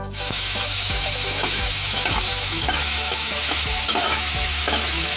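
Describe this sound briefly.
June beetles frying in oil in a steel pot.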